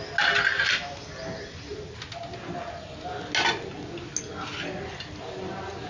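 Kitchen utensils clattering: a quick cluster of metal knocks and clinks about half a second in, then one sharp clink at about three and a half seconds and a few faint ticks.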